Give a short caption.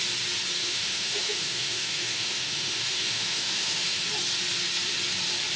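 Shrimp sizzling in a hot pan.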